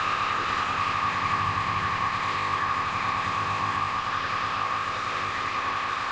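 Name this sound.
motorcycle engine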